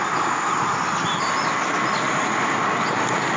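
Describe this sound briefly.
Outdoor ambience: a steady rushing background noise with small birds chirping over it.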